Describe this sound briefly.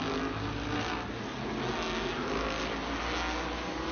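Winged sprint cars racing, their V8 engines revving hard, with the pitch rising and falling again and again as cars come past and go through the turns.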